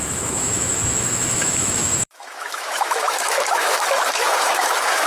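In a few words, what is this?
river water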